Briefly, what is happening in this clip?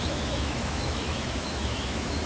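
Steady outdoor background noise with faint, wavering high chirps.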